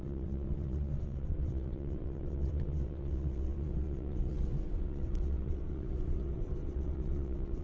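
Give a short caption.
Aston Martin engine and road noise heard inside the cabin as the car picks up speed.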